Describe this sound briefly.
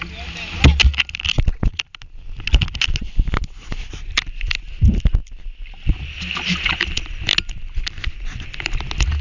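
Whitewater rushing and splashing around a kayak heard close to the water, with many sudden splashes and knocks as waves and paddle strokes hit the boat and the low-mounted camera.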